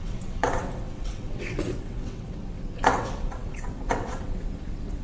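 Fingers mixing rice and curry on a stainless-steel plate, with four short sharp clicks against the metal, the loudest about two and a half seconds in.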